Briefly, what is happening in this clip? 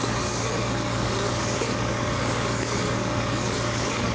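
MP2000 Compact silage baler-wrapper running steadily as it wraps a round bale of chopped silage in stretch film.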